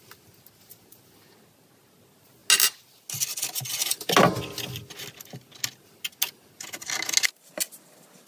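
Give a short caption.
Small brass bolts, nuts and washers clinking and clattering as they are handled and fitted into a plywood frame, with scattered clicks and bursts of scraping and rubbing.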